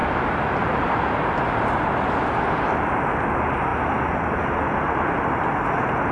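Steady hum of distant city traffic, an even noise without changes.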